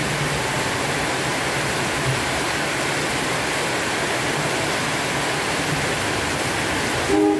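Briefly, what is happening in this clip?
Heavy rain pouring steadily on the station roof, platforms and tracks.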